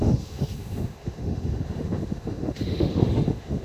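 Strong gusty wind buffeting the microphone: an uneven low rumble that swells and drops with the gusts.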